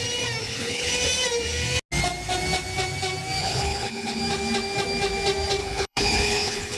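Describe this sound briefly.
High-speed electric power tools whining as they cut into hardwood. In the first clip the pitch dips and recovers with the load; later the whine runs steady.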